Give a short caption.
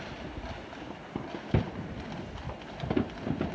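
Distant aerial fireworks booming and thudding irregularly across the city, many overlapping.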